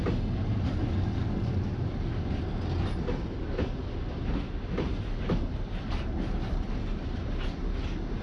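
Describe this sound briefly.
Grand Service Express passenger coaches rolling past as the train pulls into the station, with a steady low rumble and wheels clicking over the rail joints.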